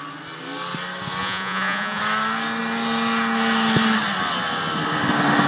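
Ski-Doo snowmobile engine approaching and growing louder, its pitch rising, dropping back about four seconds in, then climbing again near the end.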